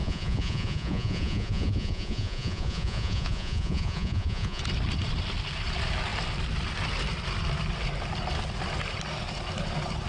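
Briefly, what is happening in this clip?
Wind rumbling on the microphone of a camera riding along with a cyclocross bike, together with the bike's rumble and rattle over rough race ground.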